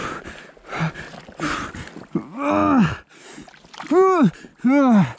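A man straining to free himself from a peat bog: heavy gasping breaths and the slosh of wet mud in the first half, then three long strained groans.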